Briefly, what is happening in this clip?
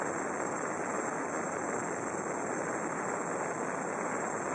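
GAUI QuadFlyer 330X quadcopter's electric motors and propellers buzzing steadily in flight, heard from on board, with wind on the microphone.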